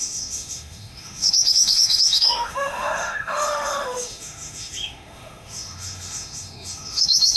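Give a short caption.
Minivet (mantenan) singing.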